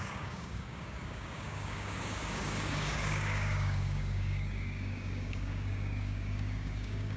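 Road traffic on wet pavement: cars passing with tyre hiss, one passing close and loudest about three and a half seconds in, over a steady low engine hum.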